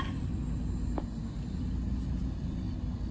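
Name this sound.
softball bat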